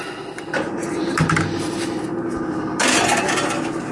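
A countertop toaster oven's door is opened and a foil-lined aluminium pan is set onto its wire rack: a small clack about one and a half seconds in, then a louder metallic clatter about three seconds in, over a steady low hum.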